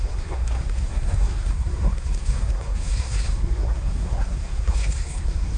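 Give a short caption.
Small stream flowing, with many small plinks of moving water.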